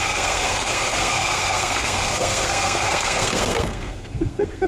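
Jada RC Ford Mustang drift car's small electric motor and gears whining steadily as it drives on a tile floor, then a quick clatter of knocks about three and a half seconds in, after which the whine stops and only light handling clicks remain.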